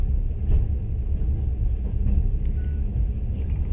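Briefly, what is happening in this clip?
Steady low rumble of a moving train heard from inside the carriage, with a few faint knocks.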